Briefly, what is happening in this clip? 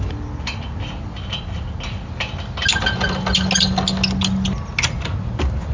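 Metal clinking and clicking as lug nuts are threaded onto a truck wheel's studs and run down with a hand wrench.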